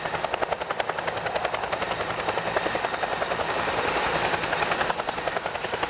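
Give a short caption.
Eurocopter EC135 police helicopter flying with a firefighting water bucket slung beneath it, its main rotor giving a faint, steady, rapid beat.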